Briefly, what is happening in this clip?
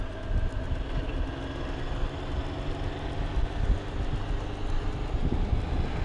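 Motorcycle engine running on the road under heavy wind noise, its note slowly falling and rising with changes of speed.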